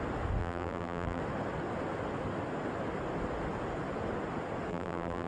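Shallow river rapids rushing over rocks: a steady noise of running water. A light, uneven wind rumble on the microphone sits underneath.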